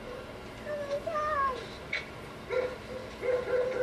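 Cat meowing: a drawn-out meow that bends down in pitch about a second in, then a few short, flat calls in the last second and a half. A single sharp click falls in between.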